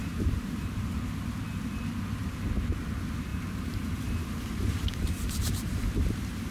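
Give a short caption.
Claas Lexion 760 TT combine harvester running while unloading shelled maize through its auger into a trailer: a steady low rumble from the machine with a hiss of grain over it.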